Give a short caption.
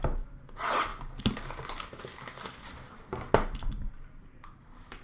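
Trading-card packaging being torn and crinkled while cards and plastic card cases are handled: short rustling tears mixed with many sharp clicks and taps, coming in irregular bursts.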